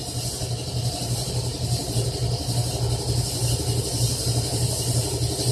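Steady low hum with an even hiss over it, the background drone of refrigerators and a fish tank running.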